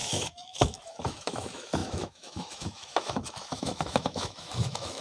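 Quick, irregular knocks, taps and rustles of an item and its packaging being handled and pushed back into its box.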